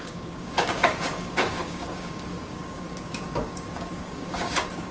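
Paper wrapping of salt pork rustling and crinkling in several short bursts as it is opened.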